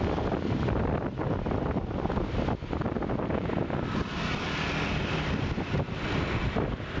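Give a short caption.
Wind buffeting the microphone over road and engine noise from a vehicle travelling down a street.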